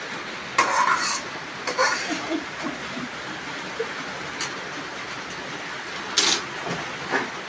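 Metal cooking pots and a basin clinking and clattering in short bursts, about half a second in, again a second later and a few times near the end, over a steady hiss of rain.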